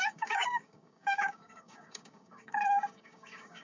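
Three short high-pitched cries, a longer one at the start and two briefer ones later, from an animal or voice that cannot be seen.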